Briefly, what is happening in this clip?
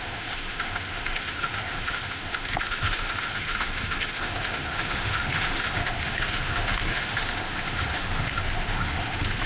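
Bicycle rolling over a brick-paved alley: tyres rumbling on the bricks with a constant clatter of small rattles and clicks.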